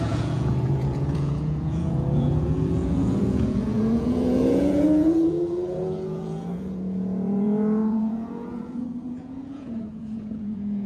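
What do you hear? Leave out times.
Lamborghini supercars accelerating hard past one after another, their engines revving up through the gears in overlapping rising sweeps.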